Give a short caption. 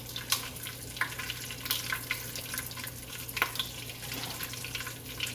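Cumin seeds and broken dried red chillies sizzling and crackling in hot oil in a nonstick kadai, the tempering (baghar) stage.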